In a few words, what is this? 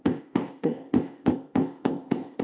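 knife on glass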